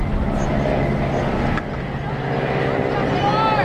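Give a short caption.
Indistinct shouts and voices of players and spectators at an outdoor soccer match, over a steady low hum.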